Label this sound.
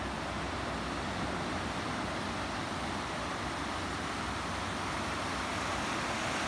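ocean waves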